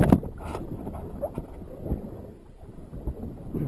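Dry grass and reeds rustling and crackling right at the microphone as a paddler grabs them to clamber up a muddy riverbank, loudest in the first half second, followed by quieter scattered rustles and knocks.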